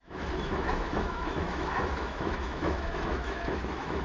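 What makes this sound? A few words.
rumble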